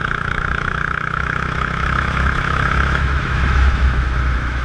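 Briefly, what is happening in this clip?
Go-kart engine running at speed, heard from onboard the kart.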